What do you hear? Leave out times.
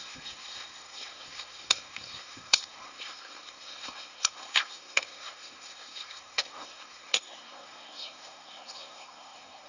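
A metal spoon clinking against a glass bowl while stirring a wet raw-meat salad.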